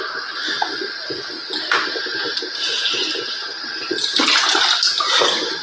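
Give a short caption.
Pot of ogbono soup boiling hard, a dense, irregular bubbling and popping.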